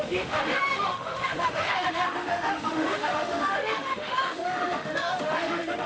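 Many voices shouting and talking over one another at once in a tightly packed crowd of protesters and riot police.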